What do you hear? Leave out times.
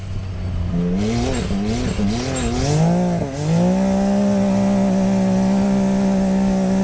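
Can-Am Maverick X3's turbocharged three-cylinder engine under hard acceleration, heard from the cockpit.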